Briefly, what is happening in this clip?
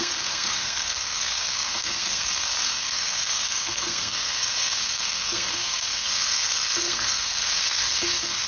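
Bone-in rib steak pan-searing in butter and meat juices, a steady sizzling hiss.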